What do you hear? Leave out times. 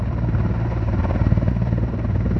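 Sikorsky firefighting helicopter hovering low over the water while it takes on a load for fire fighting, its rotors and turbine engines running steadily.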